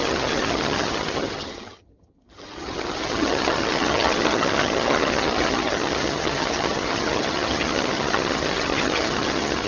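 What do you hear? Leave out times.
Steady recorded rain: an even, continuous hiss with no pattern or pitch.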